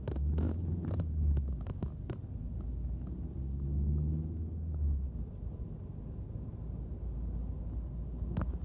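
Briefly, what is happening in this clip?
Handling noise from a phone with its microphone covered: a muffled low rumbling and rubbing.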